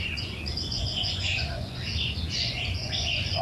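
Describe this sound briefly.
Spotted dove cooing softly.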